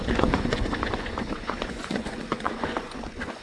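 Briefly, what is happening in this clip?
Mountain bike riding down a rough, rocky dirt trail: wind rumbles on the microphone while the tyres crunch over dirt and stones.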